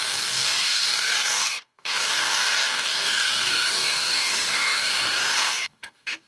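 Cordless drill running a pocket-hole bit through plywood in a Kreg jig: a steady high whine that stops for a moment after about two seconds, then starts again. Near the end it gives way to a few short bursts.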